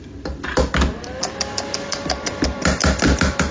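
Parboiled rice being tipped from a metal colander into a pot: a run of sharp clicks and knocks of the colander against the pot, loudest near the end. A faint steady whine comes in about a second in.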